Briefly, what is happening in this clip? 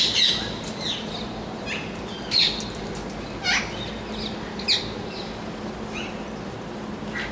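Parrots squawking in quick runs of harsh, repeated calls.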